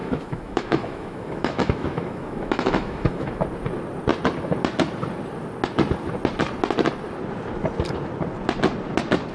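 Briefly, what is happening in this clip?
Aerial firework shells bursting in a starmine sequence.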